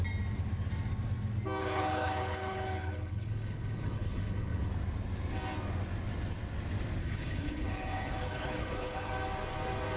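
BNSF GE diesel locomotives running under power as they pass, their engines a steady low drone, while the lead unit's multi-chime air horn sounds a long blast, a short toot, then another long blast. Container cars' wheels clatter on the rails as the stack cars follow.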